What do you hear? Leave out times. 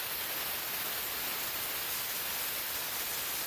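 Steady hiss of compressed air from a drywall texture hopper gun.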